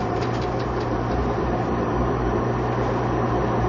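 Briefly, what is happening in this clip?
Steady machinery hum inside a human centrifuge gondola as the centrifuge turns at its low resting speed of about 1.2 G between runs.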